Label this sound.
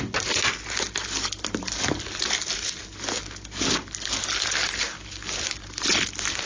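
slime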